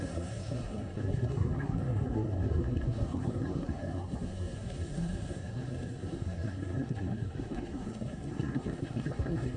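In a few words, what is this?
underwater noise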